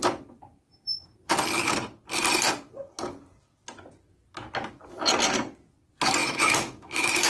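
Homemade bandsaw-blade tooth setter being worked: short scraping strokes of steel on steel, mostly in pairs, as the lever pulls the blade forward through the setter and the teeth are set.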